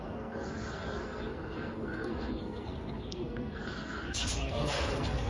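Small birds chirping over a faint outdoor morning background, growing louder and busier about four seconds in.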